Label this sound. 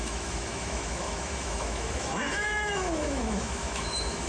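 cat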